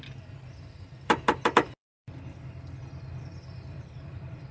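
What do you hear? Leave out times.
A truck's spin-on oil filter being twisted off by hand: light clicks.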